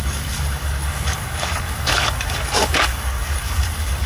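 Polyester fabric of a pop-up privacy tent's door rustling in a few short rasps as the rolled-up door is unhooked and let down, over a steady low rumble.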